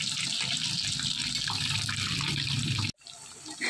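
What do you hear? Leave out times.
Battered chicken pieces deep-frying in hot oil in a kadhai: a steady sizzle with fine crackling.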